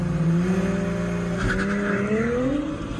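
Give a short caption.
Stock Nissan GT-R's twin-turbo V6 at full throttle in a launch from a standstill, heard from inside the cabin. The engine note climbs and falls back at each of several quick upshifts.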